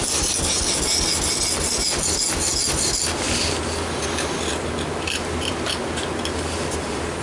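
A knife blade scraping in quick back-and-forth strokes across a wet Tsushima Nagura Japanese natural whetstone, grinding through its slurry while sharpening. The strokes stop about three seconds in, leaving only a few faint ticks of handling.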